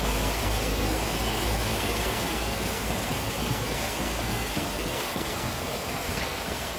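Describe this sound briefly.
Town street ambience heard while walking.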